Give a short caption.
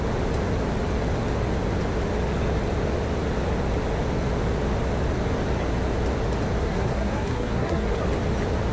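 Steady, loud drone of a ship's engine room.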